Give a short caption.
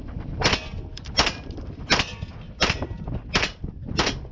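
A DIY Mac-style 9mm upper firing single shots in a steady string.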